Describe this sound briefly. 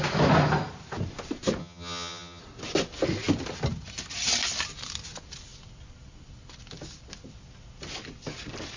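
Things being handled and moved about on a desk in a small room.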